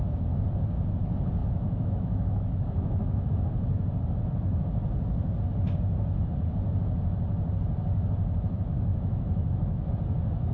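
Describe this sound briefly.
Steady running noise of an SNG electric train heard from the driver's cab: a rumble of wheels on rails, unchanging in level.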